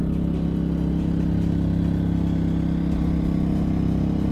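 A steady idling engine hum, level and unchanging in pitch.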